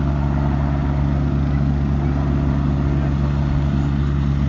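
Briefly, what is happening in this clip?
Helicopter engine and rotor running steadily: a constant low drone that holds one pitch throughout.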